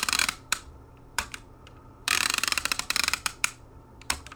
Sound effects > Other mechanisms, engines, machines
MECHMisc-Blue Snowball Microphone Desk Call, Phone Holder, Ratchet, Button Clicks, Also Comedic Nicholas Judy TDC
A desk call phone holder ratcheting and button clicking. Also used for a comedic effect.
foley, ratchet, Blue-brand, comedic, desk-call, Blue-Snowball, click, button, phone-holder